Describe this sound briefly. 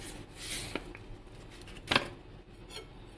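Metal spoon clinking and scraping against a ceramic plate while stirring sesame seeds with sugar.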